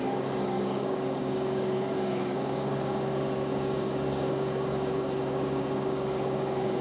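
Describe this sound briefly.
Ventrac 4520 compact tractor's three-cylinder Kubota engine running at a steady speed while the tractor drives over loose soil.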